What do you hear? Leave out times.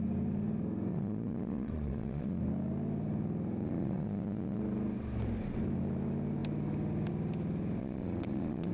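Toyota Supra's swapped-in 1UZ V8 engine, heard from inside the cabin while driving.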